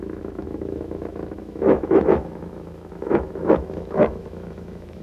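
V1 flying bomb's pulsejet engine droning steadily and fading away, while anti-aircraft guns fire six loud shots in two quick groups of three, about two seconds in and again between three and four seconds in.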